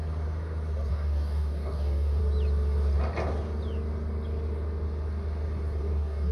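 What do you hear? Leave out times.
Caterpillar hydraulic excavator's diesel engine running steadily with a low hum as it digs soil.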